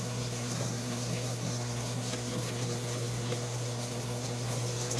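Aquarium water trickling and bubbling over a steady low hum, the sound of the tank's filtration running.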